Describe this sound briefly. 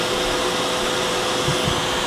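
Hot air rework station blowing on a circuit-board chip at its highest heat and airflow setting, heating it until the solder under the pins melts: a steady airy hiss with a faint hum.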